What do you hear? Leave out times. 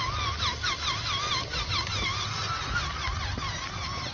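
Radio-controlled scale model tractor driving over gravel and mud.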